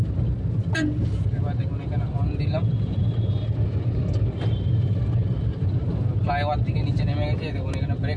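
Steady engine and road rumble heard from inside a moving Suzuki car's cabin, with short faint horn toots from surrounding traffic.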